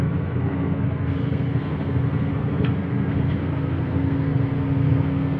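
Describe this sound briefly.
Steady hum of commercial kitchen machinery holding one steady low tone.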